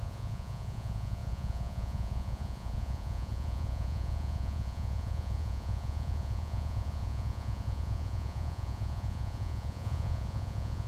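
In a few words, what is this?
truck engine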